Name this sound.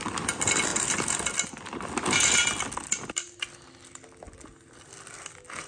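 chocolate chips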